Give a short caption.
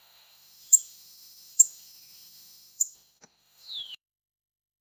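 Northern cardinal singing two songs.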